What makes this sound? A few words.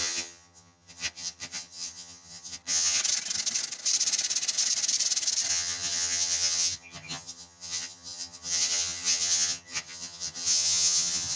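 sanding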